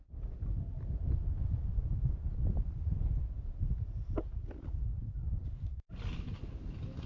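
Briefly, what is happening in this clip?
Wind buffeting an action camera's microphone with a deep, uneven rumble.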